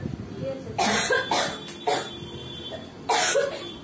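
A person coughing: a quick run of three or four coughs about a second in, then another cough or two near the end.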